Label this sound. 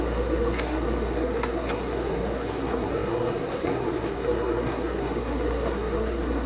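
computer keyboard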